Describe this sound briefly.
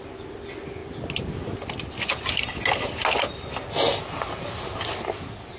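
Scattered light clicks and metallic knocks of hands working parts and fittings in a diesel engine bay.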